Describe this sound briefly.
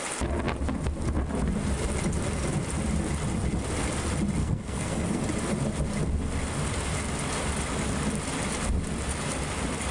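Heavy rain pouring down.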